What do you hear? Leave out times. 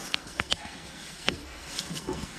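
Crowbar prying and knocking at wooden floorboards and joists: an irregular run of sharp knocks and wood clatter.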